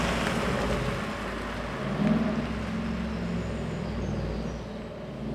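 Mercedes G-Class SUV's engine and exhaust as it drives away past the microphone, a steady low engine note that swells briefly about two seconds in and again near the end as it accelerates.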